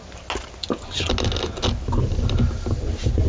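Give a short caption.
Foil zip pouch of dried insects crinkling and rustling as it is picked up and handled, with a few sharp clicks and dull handling bumps.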